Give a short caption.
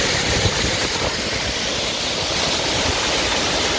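Waterfall: falling water making a steady, even rushing noise.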